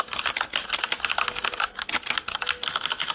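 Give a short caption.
Computer keyboard being typed on in quick runs of keystrokes, broken by short pauses.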